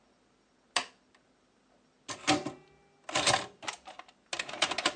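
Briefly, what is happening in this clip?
Panasonic NV3000 portable VHS recorder being handled: a few separate clicks and knocks.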